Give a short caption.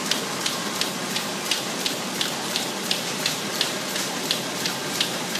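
High-speed box packing (cartoning) machine running.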